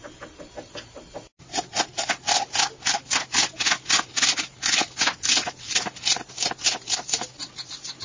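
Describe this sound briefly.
Carrot being grated on a plastic grater with metal blades.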